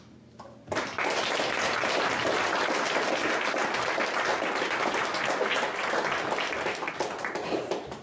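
Audience applauding, breaking out suddenly about half a second in and fading near the end.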